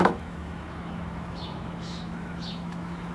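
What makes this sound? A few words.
bird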